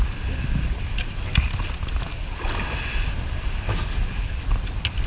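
Wind rumble on the microphone and sea noise around a boat, with a few light clicks and a faint whir as a conventional saltwater fishing reel is cranked by hand.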